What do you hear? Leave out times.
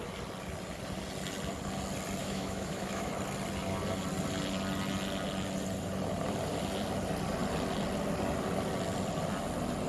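Helicopter hovering while running a hanging tree-trimming saw of about ten circular blades driven off its engine.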